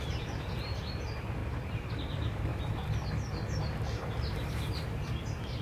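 Small songbirds chirping repeatedly in short, quick notes, over a steady low background hum.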